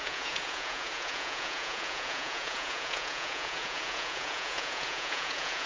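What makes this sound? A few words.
rain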